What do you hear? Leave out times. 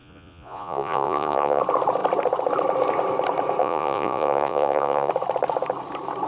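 Muffled underwater sound of water moving around a camera.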